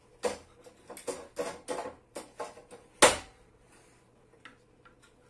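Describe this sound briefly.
Metal spanner clinking and clicking against the nut and bolt at the hub of a plastic table base. Scattered clicks and knocks.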